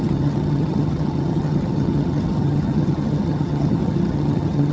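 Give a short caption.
Steady cabin roar inside a Boeing 757-200 on approach with flaps extended, heard from a window seat by the wing: engine and airflow noise with a faint steady whine over it.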